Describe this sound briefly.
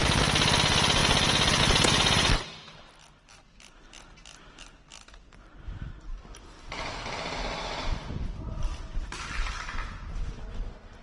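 Airsoft electric rifle firing one long full-auto burst close to the microphone, its gearbox cycling rapidly.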